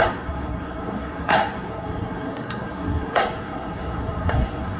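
Four light, sharp clicks spaced a second or more apart, with a couple of fainter ticks between them: small hard objects being handled or set down, against faint room tone.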